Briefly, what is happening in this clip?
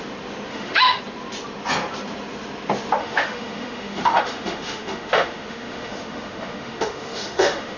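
Five-week-old puppies yapping in short, high barks, about a dozen spread through the stretch, some in quick pairs.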